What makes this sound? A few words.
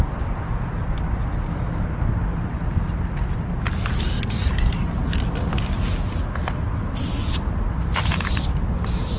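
spray can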